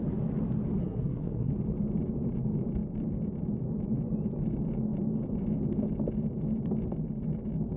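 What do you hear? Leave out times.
Steady low rumble of wind and road vibration on a handlebar-mounted camera as a bicycle rolls along a tarmac road.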